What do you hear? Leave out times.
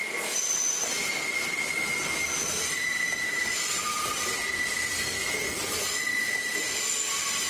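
A train's steel wheels squealing against the rails as it moves slowly through curved track, over steady rail rumble.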